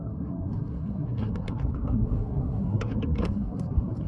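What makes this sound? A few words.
bolts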